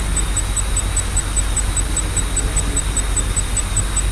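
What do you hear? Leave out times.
Steady low hiss and hum of the recording with a faint, thin high whine.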